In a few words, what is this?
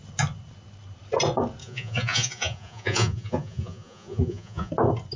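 handling noise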